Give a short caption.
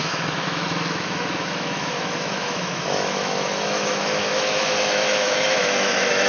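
Small quad bike engine running under load as it is ridden.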